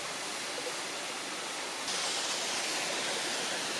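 Waterfall rushing steadily, suddenly louder and brighter about two seconds in.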